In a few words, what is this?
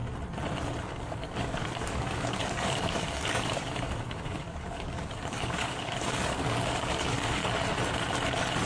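rain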